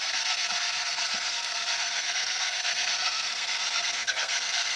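Steady hiss of radio static from a spirit box scanning FM radio stations, with no voice breaking through.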